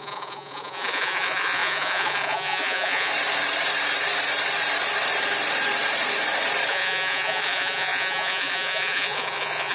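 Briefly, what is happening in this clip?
Single-spindle CNC wood lathe turning a wooden blank.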